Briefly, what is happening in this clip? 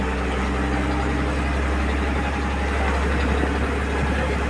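A boat's engine running steadily, a low even drone.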